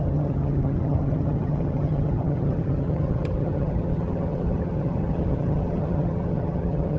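Cabin noise of a 2020 Mercedes-AMG GLE 53 Coupé driving fast on the motorway: a steady, dense low rumble of road and wind noise, with a faint steady hum from its 3.0-litre inline six-cylinder engine.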